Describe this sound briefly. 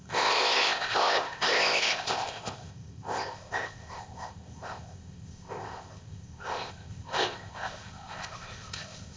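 Blitzer Beetle RC buggy's electric motor and gears whining in repeated bursts of throttle, rising in pitch as it speeds up, with its tyres scrubbing on the asphalt.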